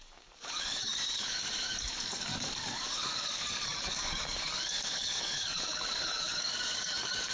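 RC crawler truck driving on RC4WD Evo Predator tracks, its electric motor, gears and tracks giving a steady high-pitched whine and squeal that starts about half a second in and wavers a little in pitch as it goes.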